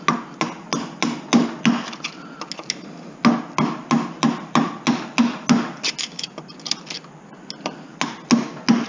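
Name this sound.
hammer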